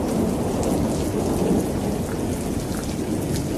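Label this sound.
thunderstorm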